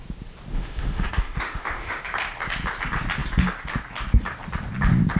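A small audience applauding, a dense patter of claps. Near the end come a couple of louder low knocks as a handheld microphone is handled.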